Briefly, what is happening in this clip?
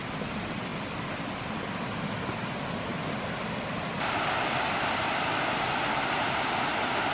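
Water of a rocky stream rushing over stones and small rapids, a steady noisy rush.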